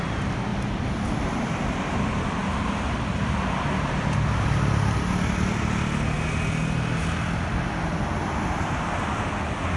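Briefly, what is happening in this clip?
Road traffic: motor vehicles running past with a low engine hum over tyre and wind noise.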